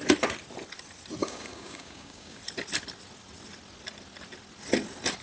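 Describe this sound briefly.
Plastic parts of a knock-off Studio Series Ratchet Transformers figure clicking and tapping together as it is handled and transformed: scattered, irregular light clicks and knocks.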